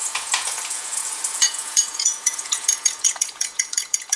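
Fork beating a raw egg in a ceramic bowl: quick clinks of the fork against the bowl start about one and a half seconds in, about five a second.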